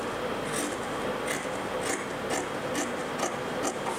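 Scissors snipping through fabric along a marked cutting line, a short crisp snip about every half second, over a steady background hum.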